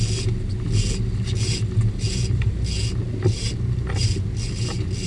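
Steady low rumble of the fishing boat's engine, with a rhythmic scraping hiss about three times a second from the big-game reel being cranked as the angler fights a tuna.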